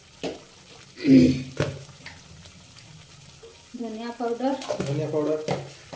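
Spiced masala sizzling as it fries in oil in a kadai, while a spatula stirs it and knocks against the pan several times.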